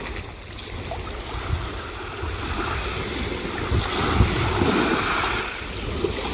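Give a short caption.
Sea surf washing onto the beach, with wind buffeting the microphone.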